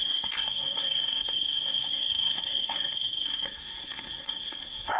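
Crickets chirping in a steady high trill that stops about two-thirds of the way through, with a fainter second trill that stops about two seconds in. Scattered footsteps and clicks run underneath, and a short loud burst of noise comes near the end.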